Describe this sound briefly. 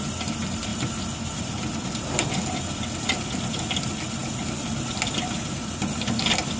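Beretta Ciao bithermic gas boiler heating domestic hot water: a steady hum with irregular knocks and crackles from the heat exchanger, the noise of an exchanger clogged with limescale, where the water is probably boiling inside it.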